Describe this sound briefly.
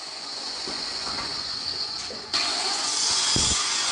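Angle grinder cutting through rectangular mild-steel tube, a harsh high-pitched grinding that comes in long stretches.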